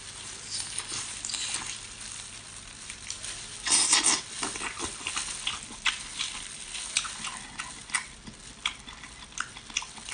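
Close-up wet chewing and squelching of whole spicy octopus being bitten and eaten, with many small sticky clicks and a louder burst about three and a half seconds in.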